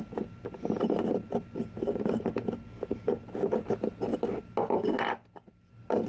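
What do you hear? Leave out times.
Wooden burr puzzle pieces being handled and fitted together: many short clicks and knocks of wood on wood, with rubbing and scraping as pieces slide against each other.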